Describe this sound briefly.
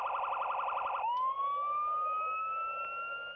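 USA-style police siren sound module playing through a small RC siren speaker, cycling through its modes.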